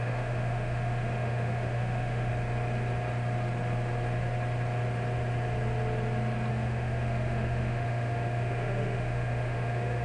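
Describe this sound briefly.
Steady low machine hum, with fainter steady tones above it, unchanging throughout.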